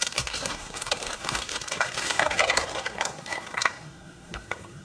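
Plastic bag of broccoli florets crinkling as the florets are tipped into a pan, with a busy clatter of crackles for about the first four seconds. It goes quieter near the end as a spatula stirs the pan.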